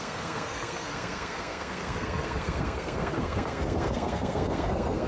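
Wind noise on the microphone over the running noise of a moving vehicle, louder and more buffeting from about one and a half seconds in.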